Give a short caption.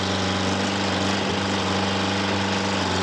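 Detroit Diesel 4-71 two-stroke diesel of a Dynahoe 200-4 backhoe-loader, running loudly and steadily.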